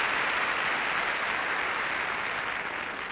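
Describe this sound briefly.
Arena crowd applauding steadily.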